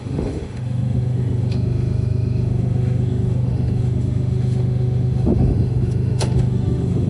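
A tractor engine comes up to a steady, even run about half a second in and holds there. There are a couple of short metal clanks around the machinery.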